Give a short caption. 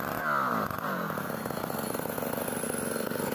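A Chinese-made STIHL-branded two-stroke chainsaw runs without a break.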